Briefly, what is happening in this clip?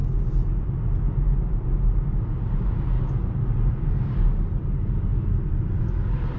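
Steady low tyre and road rumble inside the cabin of a Volvo C40 Recharge Twin electric car on the move, with no engine sound.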